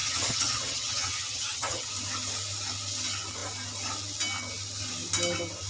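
Tomato, onion and spice masala sizzling in a hot kadhai as it is fried and stirred with a metal spatula. A few sharp clicks come from the spatula knocking and scraping against the pan.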